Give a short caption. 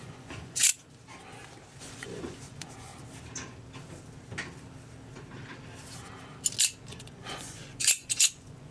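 Metal-bodied Sicilian double-action out-the-front knife, its blade repeatedly firing out and snapping back in on the front sliding button: sharp metallic clicks, often in quick pairs or clusters.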